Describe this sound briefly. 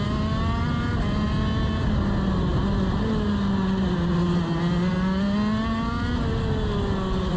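TM KZ-R1 125cc two-stroke shifter kart engine at racing speed, heard from on board the kart. Its pitch keeps rising and falling as the kart accelerates and slows through the corners.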